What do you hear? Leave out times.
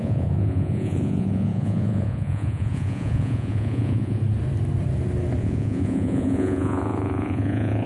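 Car engines accelerating as several cars pull away one after another, the engine note climbing in pitch, dropping back at gear changes and climbing again.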